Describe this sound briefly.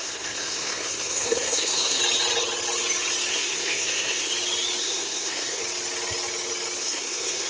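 Axminster scroll saw running steadily, its blade cutting into the corner of a wooden board that is fed in at an angle, with a steady hum under the hiss of the cut.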